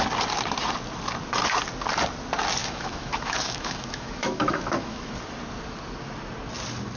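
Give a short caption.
Flat dumplings sizzling in hot oil in a frying pan.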